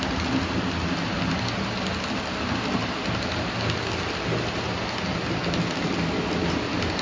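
Model passenger train rolling along the track behind a diesel locomotive: a steady rushing hiss of wheels on the rails, with a low hum and a few faint clicks.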